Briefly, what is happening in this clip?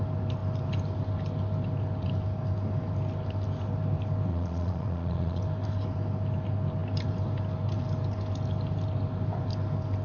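Steady low hum with a faint constant tone, with scattered light clicks and clinks of cutlery, such as a fork working on a plate.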